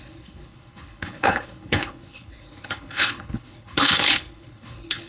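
Metal hand tools clinking against each other on a workbench: several separate clinks, then a louder clattering rattle about four seconds in, and a couple of light clicks near the end.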